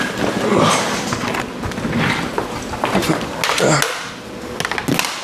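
Handling noise from a handheld camera being carried and moved, with rustling and a run of sharp clicks and knocks in the second half, as of objects being picked up and set down.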